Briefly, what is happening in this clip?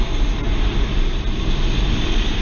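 2007 BMW 335i's twin-turbo inline-six heard from inside the cabin under hard driving, its pitch rising in several long pulls and falling away between them, over heavy wind and road noise on the microphone.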